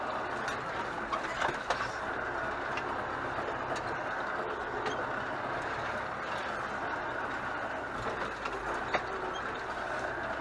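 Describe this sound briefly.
Pronar MTZ 82A tractor's diesel engine running steadily while driving, heard from inside the cab, with cab and loader rattle and a few short sharp knocks.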